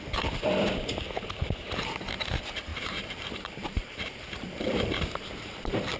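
Caver climbing up through a rock passage: scraping and rustling of clothing and gear against rock, with several sharp knocks, the loudest about five and a half seconds in.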